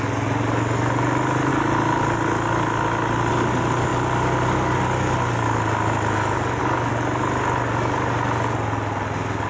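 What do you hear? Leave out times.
Quad (ATV) engine running steadily while riding, its pitch rising and falling a little with the throttle, over a constant rush of noise.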